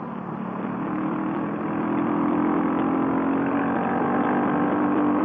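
CCM Spitfire's 600 cc single-cylinder engine pulling at open-road speed, heard from the bike over wind and road noise, getting gradually louder. At this speed the engine is running out of power.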